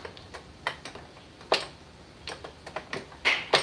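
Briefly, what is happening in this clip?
Irregular light clicks and taps of hand tools and small parts on an outboard motor's exposed powerhead as it is worked on by hand.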